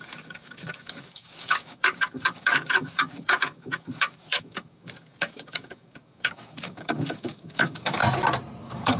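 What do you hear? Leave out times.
Irregular clicks, taps and clinks of hands and tools working on metal plumbing fittings and electrical parts of an electric water heater installation.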